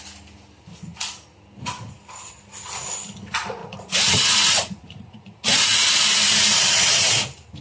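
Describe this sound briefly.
Cordless drill-driver driving a screw into a shoe cabinet panel.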